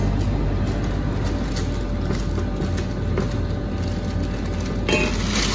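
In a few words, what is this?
piping bag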